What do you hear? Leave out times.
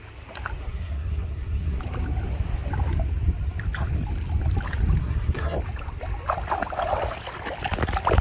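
Shallow muddy water sloshing and splashing as hands grope and move through it.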